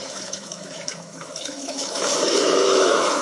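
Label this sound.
water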